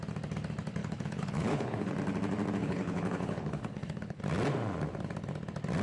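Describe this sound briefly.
Turbocharged Suzuki 750 motorcycle engine running at its first start-up, before any tuning.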